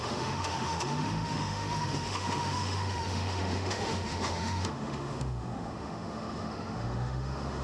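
Steady low machinery drone from the Deeside Aluminium plant, with a thin high whine above it. About five seconds in the whine stops and the drone eases off briefly before it builds again.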